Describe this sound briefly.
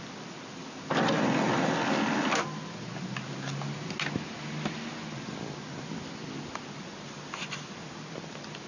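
Marantz CD52mkII's CDM-4 tray mechanism.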